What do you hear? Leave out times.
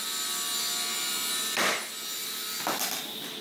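Hammer tapping on a fusuma panel and its wooden frame.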